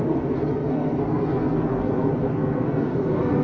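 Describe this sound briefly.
Truck engine running steadily.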